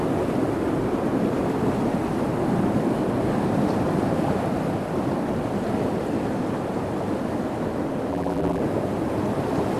Solkan, Slovenija - Reka Soča
A windy, post-rainy take of the Soča river.
Recorded with Zoom H5 + AKG C568 B
Solkan, Slovenia, 7 June, ~17:00